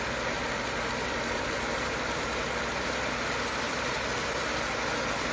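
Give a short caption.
Engine of a sand-unloading pump running at a steady drone, with the rush of a water jet washing sand into slurry in a barge hold.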